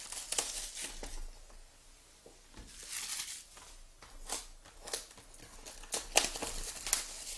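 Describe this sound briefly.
Shrink-wrap plastic being torn and peeled off sealed trading-card boxes by hand, crinkling and tearing in irregular bursts with short sharp crackles.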